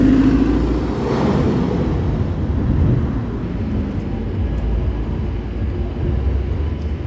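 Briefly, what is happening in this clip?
Red London buses and street traffic passing: bus engines running and tyres on the road.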